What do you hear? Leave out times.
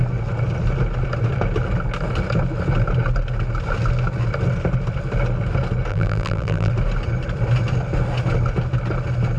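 Small steam locomotive running along the track, heard from low on its front end: a steady low rumble with no distinct exhaust beats.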